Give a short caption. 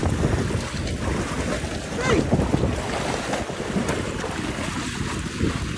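Muddy water splashing and churning steadily as water buffalo wade a wooden-wheeled cart through a flooded rice paddy.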